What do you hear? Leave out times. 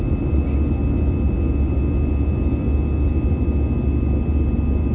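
Airbus A320neo cabin noise in flight: a steady, unbroken rumble of engine and airflow, with a few faint constant high tones over it.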